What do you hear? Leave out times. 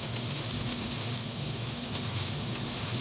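Food frying on a flat-top griddle: a steady sizzle with occasional sharp ticks.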